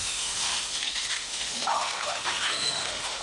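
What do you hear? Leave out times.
Water from a garden hose gushing and splashing steadily onto a German Shepherd's wet coat and the tiled ground.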